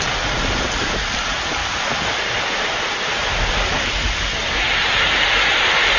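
Heavy rain falling steadily, with wind buffeting the microphone in gusts, strongest a little past the middle.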